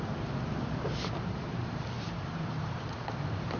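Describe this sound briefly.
A steady low rumble of traffic, with a few light clicks and knocks of hands handling fittings and test gear.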